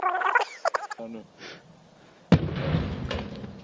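A pressurised LPG bottle bursting in a fire: one sudden bang about two and a half seconds in, followed by a rumbling rush that fades over a second or so. Voices are heard in the first second.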